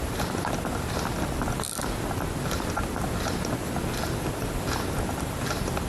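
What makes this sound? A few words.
fishing rod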